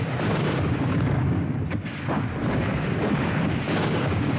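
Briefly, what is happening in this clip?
Artillery barrage.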